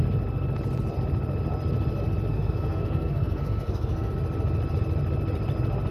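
Helicopter in flight, heard from on board: a steady low rotor drone with a thin, constant whine above it.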